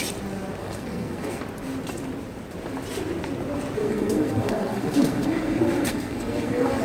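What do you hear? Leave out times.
Indistinct voices murmuring in the background, with a few sharp clicks.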